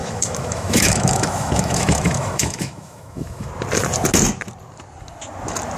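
Footsteps crunching on gravel at walking pace, mixed with a few sharper knocks; the loudest knock comes nearly four and a half seconds in.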